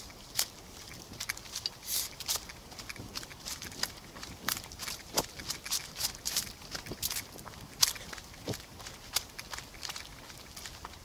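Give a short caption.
Footsteps through dry fallen leaves on a woodland trail: a long, irregular run of light crunching and rustling steps, with a few longer brushing rustles.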